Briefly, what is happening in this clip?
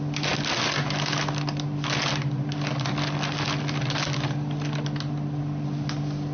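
Thin plastic shopping bag rustling and crinkling in irregular bursts as a tabby kitten crawls and shifts about inside it.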